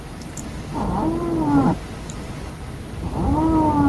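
A domestic cat meowing softly twice, each meow about a second long, rising and then falling in pitch.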